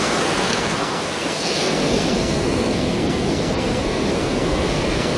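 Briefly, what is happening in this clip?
Small surf waves breaking and washing around the shallows, with wind buffeting the microphone.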